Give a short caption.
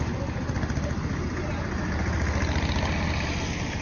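A procession of vintage tractors, cars and a motorcycle driving slowly past, engines running at low speed. The sound swells and fades as each vehicle goes by.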